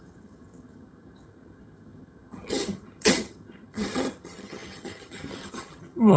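A person slurping a mouthful of noodles: a few short, sharp slurps from about two and a half seconds in. A short vocal sound follows near the end.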